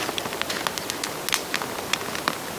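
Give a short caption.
Small fire catching in dry twigs and dead leaves, with sharp irregular crackles and pops and the dry leaves crinkling as the bundle is handled.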